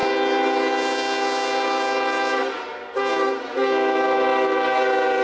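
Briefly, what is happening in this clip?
Nathan K5HL five-chime locomotive air horn sounding a long, loud chord in several sustained blasts.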